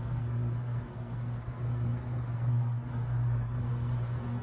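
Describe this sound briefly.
Steady low electrical hum from a failed substation transformer arcing.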